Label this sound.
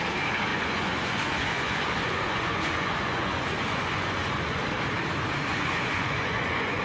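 freight train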